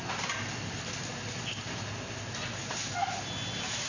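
Steady low mechanical hum of a busy food counter, with faint voices of a crowd behind it.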